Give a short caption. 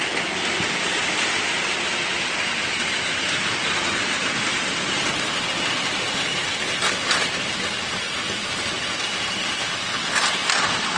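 Several Plarail battery-powered toy Shinkansen trains running on plastic track.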